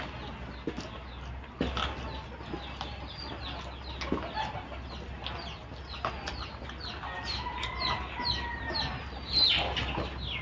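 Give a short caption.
Close-up eating sounds from a hand-fed meal of rice and chicken curry.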